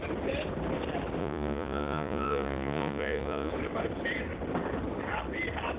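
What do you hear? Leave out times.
Steady hiss of the open audio feed from the New Shepard crew capsule, with faint crew voices.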